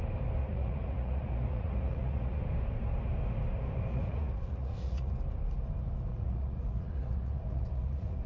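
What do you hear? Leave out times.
Cabin noise of a KTX high-speed train running at speed.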